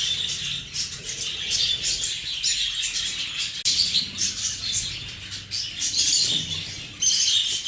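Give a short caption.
Zebra finches chirping: a dense, unbroken stream of short high calls from several birds.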